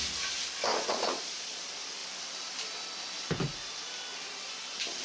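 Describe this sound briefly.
Onion and carrot sizzling in hot pork fat in a carbon-steel wok over a gas flame: a steady frying hiss, with a few knocks of the metal ladle against the wok as the vegetables are stirred.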